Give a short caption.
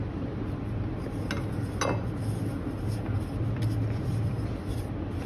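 Stainless-steel mixer-grinder jar knocking against a glass bowl as crushed Oreo crumbs are emptied out.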